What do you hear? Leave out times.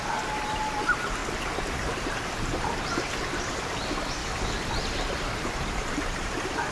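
Running water from a stream with birds calling over it.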